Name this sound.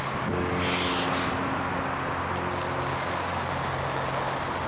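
traffic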